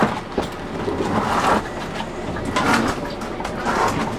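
Inside a city bus: the engine running and road noise, with short rattles and clicks from the cabin fittings.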